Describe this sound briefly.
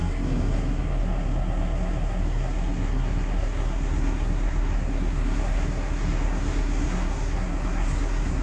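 Volvo EC950E crawler excavator's diesel engine running steadily under load as it dumps, swings and digs, with a steady hum over the engine noise for most of the time.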